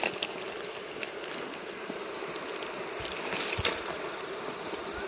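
Wood campfire crackling with a few sharp pops, the loudest about three and a half seconds in, over a steady high-pitched trill of insects.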